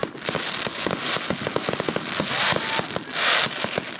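Aerial fireworks bursting: a dense, irregular run of sharp crackling pops, with a short rush of hiss about three and a half seconds in.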